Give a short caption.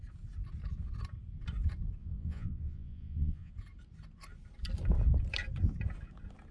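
Irregular clicks, taps and scrapes of hands handling a plastic light fixture and a caulking gun loaded with construction adhesive, over a low rumble.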